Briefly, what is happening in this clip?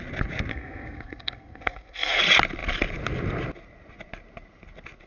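Wind buffeting and the rig knocking and scraping on a camera hung from a kite line.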